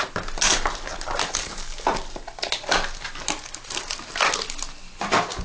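A foil trading-card pack wrapper crinkling as it is handled and torn open: a run of irregular crackles.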